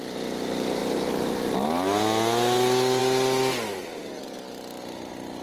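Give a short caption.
Handheld leaf blower running at full speed with a steady whine.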